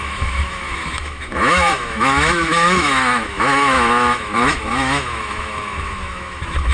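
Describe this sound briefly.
KTM 85cc two-stroke dirt bike engine revving up and down over and over as the throttle opens and closes and the gears change on a rough trail.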